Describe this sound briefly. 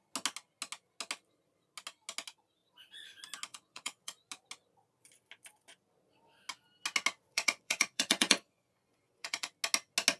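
Wood carving chisel cutting into mahogany.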